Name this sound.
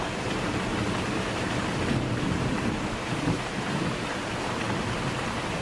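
thunder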